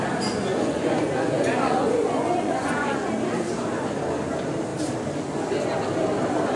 Sonido ambiente en el piso 1 del bloque 15 de la Universidad de Medellín en la Facultad de derecho, se escuchan voces, pasos, golpes en barandas metálicas. También se escuchaban los estudiantes dirigiéndose a sus salones para las clases de las 10 am.
Coordenadas: 6°13'56.1"N+75°36'37.0"W
Sonido tónico: voces hablando, pasos.
Señales sonoras: chillido de los zapatos, golpes en barandas metalica.
Grabado a la altura de 1.60 metros
Tiempo de audio: 3 minutos con 49 segundos.
Grabado por Stiven López, Isabel Mendoza, Juan José González y Manuela Gallego con micrófono de celular estéreo.